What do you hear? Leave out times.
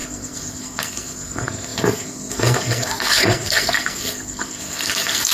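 Water sloshing in a plastic bucket as hands work in it.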